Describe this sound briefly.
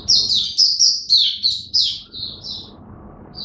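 Caged white-eye singing. A few separate high chirps come first.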